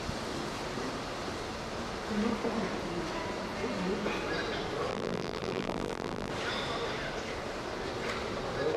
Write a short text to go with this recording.
The station of the MCC "Ploshad Gagarina". You can hear people talking on the platform, the train pulls up, announces its arrival, the doors open, people are actively walking, then the doors close and the train leaves. You can hear people talking again. Covered platform.